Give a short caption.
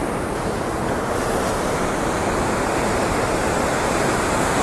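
Ocean surf breaking and washing up a sandy beach: a steady rush that swells and eases, with wind buffeting the microphone.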